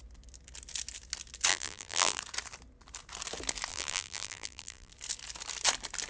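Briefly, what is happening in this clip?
Hockey card packs being handled and torn open.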